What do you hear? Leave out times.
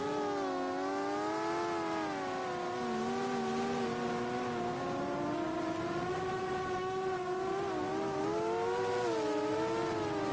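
Brushless motors and propellers of a 4-inch FPV quadcopter (HGLRC 1303.5 4500kv motors), heard through the onboard camera's microphone.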